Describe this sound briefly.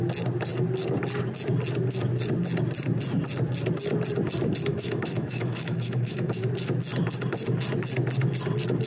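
Hand socket ratchet clicking in a fast, even run as it undoes the bolts on an armoured car's wheel hub, the clicks sped up because the footage plays at double speed.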